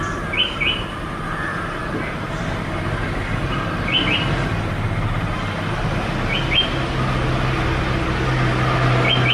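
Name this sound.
bird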